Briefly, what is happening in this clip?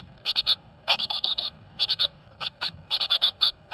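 Japanese tit nestlings calling inside the nest box.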